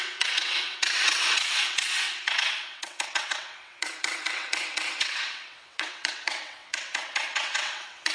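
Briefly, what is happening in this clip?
Hammer tapping a part into place in the open metal gearbox of a Hobart A200 food mixer.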